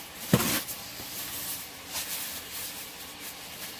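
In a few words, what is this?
knock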